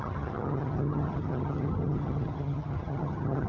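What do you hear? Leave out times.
Military fighter jet flying overhead.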